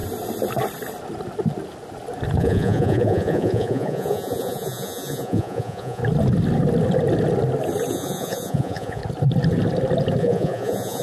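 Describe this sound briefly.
Scuba diver breathing through a regulator underwater: a short hiss on each inhale.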